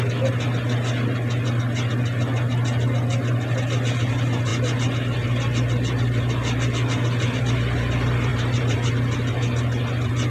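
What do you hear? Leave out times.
A steady low hum at an even level, with a faint hiss above it.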